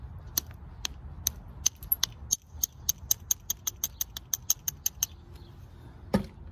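Flintknapping: a copper-tipped billet tapping the edge of a stone blade as it is thinned, giving sharp stone-on-metal clicks, first scattered, then a quick run of about six a second, and one heavier hit near the end.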